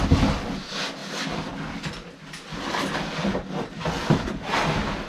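Irregular scuffing and scraping of a caving suit, boots and clipped-on gear against rock as a caver squeezes through a narrow meander passage, with a few soft knocks.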